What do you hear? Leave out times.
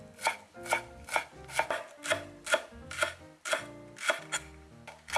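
A chef's knife slices a Japanese leek into thin rounds on a bamboo cutting board.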